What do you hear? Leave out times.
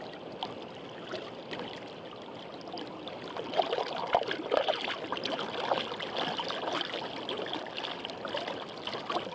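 Shallow river water running over a stony bed.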